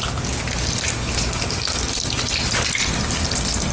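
A lime being squeezed by hand: faint, scattered wet ticks and drips, over a steady low hum.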